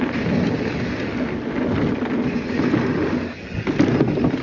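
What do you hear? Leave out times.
Continuous rushing noise of a mountain bike being ridden fast downhill: tyres rolling over gravel and wooden boardwalk, mixed with wind on the microphone.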